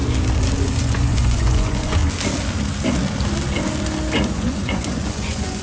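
A large steak sizzling on the grate of a charcoal kettle barbecue over hot coals, a steady hiss with occasional sharp crackles.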